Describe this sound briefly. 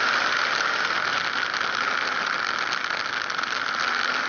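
360 sprint car's V8 engine at racing speed, heard from the onboard camera over a steady loud hiss.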